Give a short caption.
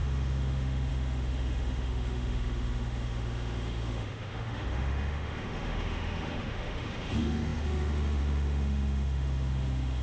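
Diesel semi-truck engine running steadily, its pitch shifting abruptly a few times.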